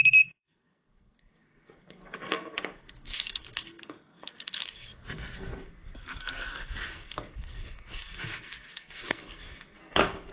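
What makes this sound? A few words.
pinpointer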